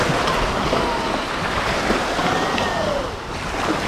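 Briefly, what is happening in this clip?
Beach ambience: waves washing onto the shore and wind buffeting the microphone, as a steady rushing noise.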